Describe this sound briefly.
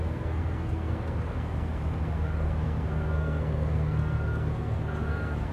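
A steady low engine rumble.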